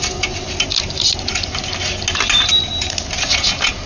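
Plastic zip tie being pulled tight by hand around the add-on exhaust pipe of a Razor MX350 dirt bike: irregular sharp clicks and small rattles.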